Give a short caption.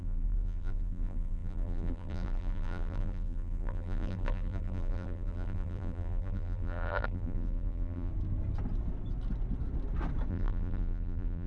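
2006 Suzuki Grand Vitara 2.0's four-cylinder petrol engine running off-road, its pitch rising and falling with the throttle over a steady low rumble, with a few knocks scattered through.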